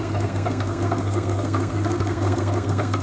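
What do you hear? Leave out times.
Electric meat grinder running with a steady low motor hum while Orbeez water beads are fed through it and crushed against the cutting plate.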